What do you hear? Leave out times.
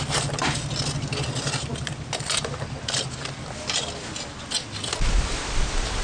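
Charcoal fire crackling under a wire grill rack, with irregular sharp pops and clicks over a steady low hum.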